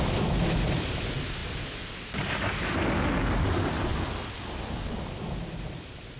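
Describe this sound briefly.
Thunderstorm: rolling thunder over steady rain.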